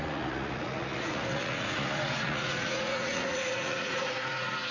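BMW Z4 GT3 race car's V8 engine running hard, its note climbing slowly through the middle and then holding steady as the car accelerates.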